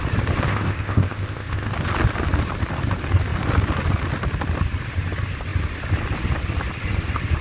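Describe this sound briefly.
Steady rushing noise and low, fluctuating rumble of a moving train, with wind buffeting the microphone at the open window.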